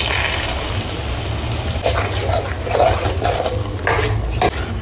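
Thick tomato-cashew puree poured into a hot steel kadai onto fried onion paste, with a soft hiss and bubbling. A spoon then stirs it in, with two sharp clinks against the pan about four seconds in.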